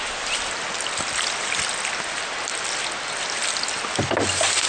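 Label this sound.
shovel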